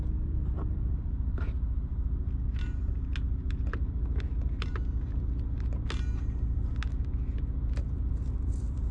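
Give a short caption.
A steady low machine rumble with a pitched hum.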